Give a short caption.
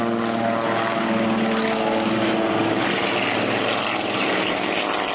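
Piston-engined World War II fighter planes running at high power as one takes off.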